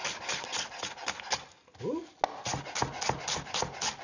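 Chef's knife dicing a red onion on a plastic cutting board: quick, even chops, about five or six a second, with a short break a little before halfway.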